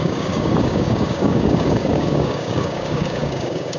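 Motor vehicle running with rough engine and road noise.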